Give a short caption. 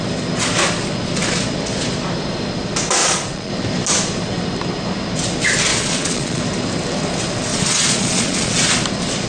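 Scattered clicks and knocks as a chocolate ganache slab on a clear plastic sheet and parchment is handled and set onto a stainless-steel wire chocolate guitar cutter.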